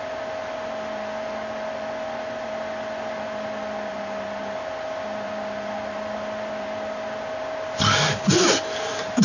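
A faint steady electrical hum, then about seven and a half seconds in, a man's voice breaks out in loud, short vocal outbursts: two, then a quick run of about five a second.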